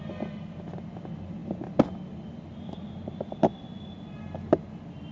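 Short sharp metallic clicks, the loudest three about two, three and a half and nearly five seconds in, as the lock clip is pressed by hand onto the pivot shaft of a Maruti Suzuki wiper link assembly and seats.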